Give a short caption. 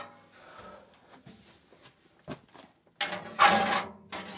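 Rigid sheet-metal dryer duct being handled and fitted.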